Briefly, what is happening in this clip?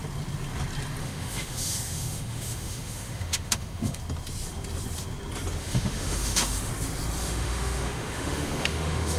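Car engine and tyre noise heard from inside the cabin while driving slowly through city streets, a steady low rumble.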